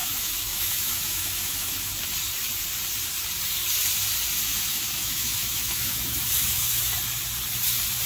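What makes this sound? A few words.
sizzling food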